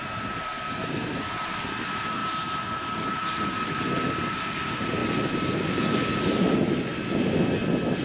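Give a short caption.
Radio-controlled scale Westland Lynx helicopter coming in to land: a steady high whine from its drive over the beat of its main and tail rotors.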